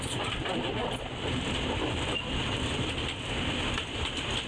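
Steam locomotive under way, heard from inside its cab: a loud, steady running noise of the engine and wheels on the rails, with rattles and several sharp clicks in the second half.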